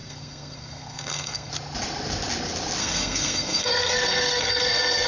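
Beige desk telephone ringing, starting suddenly about two-thirds of the way in with a steady, bright ring.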